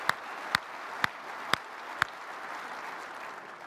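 Audience applauding, with one person's louder single hand claps standing out about twice a second; these stop about halfway through and the applause dies down near the end.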